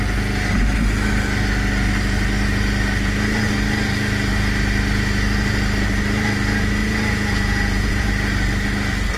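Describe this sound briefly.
ATV engine running while the quad rides over dirt trail, with low rumble underneath.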